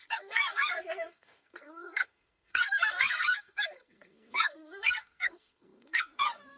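Sheepdog puppy yelping and whining in short, high, wavering cries again and again while play-fighting with a cat, with lower growling in the middle.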